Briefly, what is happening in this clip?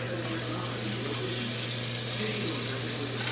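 Garlic frying in butter in a nonstick pan: a steady sizzle.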